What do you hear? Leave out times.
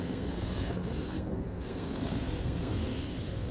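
Compressed-air spray gun hissing steadily as paint is sprayed.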